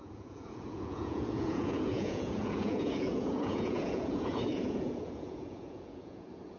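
CFL 2321, a Stadler KISS double-deck electric multiple unit, passing close by at speed without stopping. Its wheels and running gear rumble, building to a peak with a few sharp clacks near the middle, then fading as it goes away.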